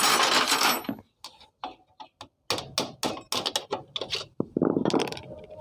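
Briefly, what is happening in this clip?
Irregular metal clinks, knocks and short scrapes as the front axle of a CD-70 motorcycle is tapped out with a hammer and the front wheel is worked free.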